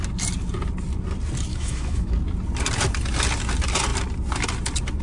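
Chewing and eating sounds: short wet smacks and clicks of forks against food bowls, scattered irregularly, over a steady low hum inside a car cabin.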